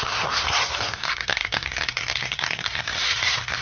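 Long press-on fingernails tapping and scratching rapidly on a cardboard perfume sample card held close to the microphone, in a dense run of small crisp clicks and scrapes.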